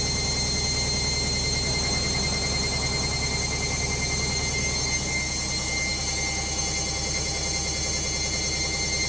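LOGIK front-loading washing machine on its spin cycle, the drum turning fast: a steady low hum with a fast, even beat and a thin high whine over it.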